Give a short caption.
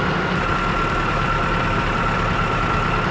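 Engine of a machine with a hydraulic bucket arm running steadily under load, with a thin steady whine over the rumble, as it lifts and carries a heavy hydraulic cylinder on a strap.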